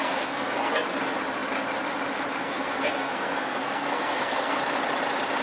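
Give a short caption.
Peterbilt's diesel engine idling steadily, with a few sharp metal clanks now and then as the detachable gooseneck is worked.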